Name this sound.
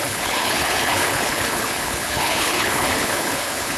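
rowing machine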